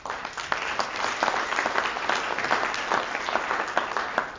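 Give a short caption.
Audience applauding.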